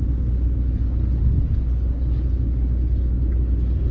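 Wind buffeting the microphone on an exposed seawall, a steady low rumble.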